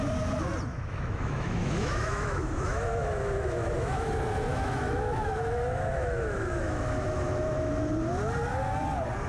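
Armattan Rooster FPV racing quadcopter's brushless motors and propellers whining, heard from its onboard camera over a steady rumble of wind and frame vibration. The pitch rises and falls with the throttle and jumps sharply higher near the end as the throttle is punched.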